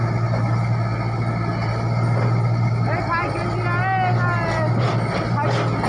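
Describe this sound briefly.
Crawler excavator's diesel engine running at a steady low hum while it digs earth.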